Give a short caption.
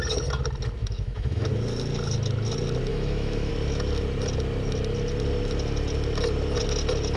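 Polaris RZR RS1 side-by-side's parallel-twin engine running under way.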